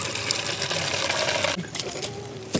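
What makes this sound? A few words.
liquid pouring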